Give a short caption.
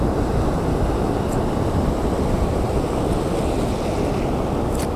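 Small Gulf of Mexico waves breaking and washing up the sand in a steady rush, with a few faint high ticks scattered through.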